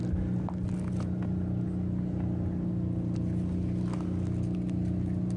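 A steady engine hum from an engine running in the background. There are two short clicks under half a second in.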